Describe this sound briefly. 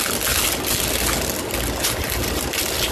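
Clear plastic bag of diamond-painting drill packets crinkling and rustling as it is handled, with the small bagged drills shifting inside.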